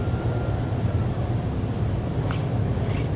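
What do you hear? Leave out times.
Outdoor ambience dominated by a steady low rumble of wind on the microphone, with a few faint clicks and a few short, high chirps from small animals.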